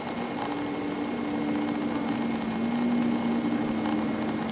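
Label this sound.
rustle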